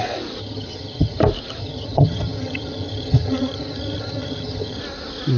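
Honeybees humming steadily around an open hive. Two sharp knocks come about one and a half seconds in, with a few fainter taps around them.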